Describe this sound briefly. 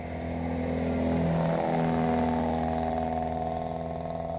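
Classic car engines going by at speed.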